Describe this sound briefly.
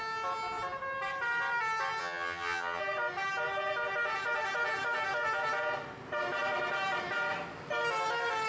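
Bus telolet (basuri) horns, several pitched tones stepping from note to note and playing a tune.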